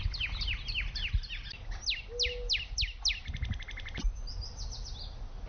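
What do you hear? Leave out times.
Birds singing.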